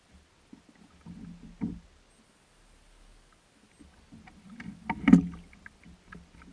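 Knocks and clatter on a plastic kayak's hull. There are a couple of soft thumps about one and a half seconds in, then a cluster of knocks with scattered small clicks, the loudest knock about five seconds in.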